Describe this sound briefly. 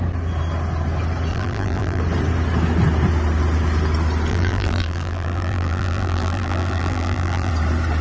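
Diesel engine of heavy earthmoving machinery running steadily.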